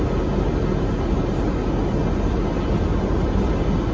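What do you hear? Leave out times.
Steady low traffic rumble heard from inside a car waiting at a red light, with cross traffic passing through the intersection.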